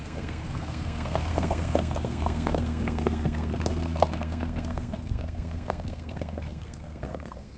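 Mitsubishi Pajero SUV driving slowly past on a loose-stone dirt road: a low engine hum under the crunch and crackle of stones under the tyres. It is loudest as the vehicle passes, then fades as it drives off.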